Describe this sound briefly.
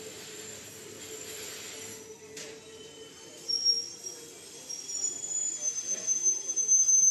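Express train's passenger coaches rolling slowly past the platform as the train arrives, their wheels rumbling steadily on the rails.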